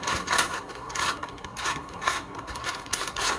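Plastic Crazy 3x3x3 Mercury twisty puzzle being turned by hand: its layers rotate with an uneven run of quick plastic clicks.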